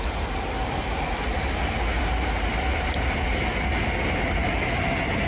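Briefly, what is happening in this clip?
Steady rain falling on a river's surface and the foliage along its banks, with a few separate drop clicks.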